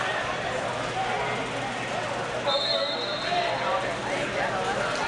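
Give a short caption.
Two high, steady whistle blasts.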